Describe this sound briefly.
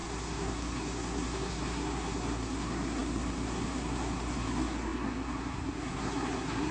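Gasoline engine of a TMG Industrial 27-inch portable band sawmill running steadily under load while the band blade saws through a log.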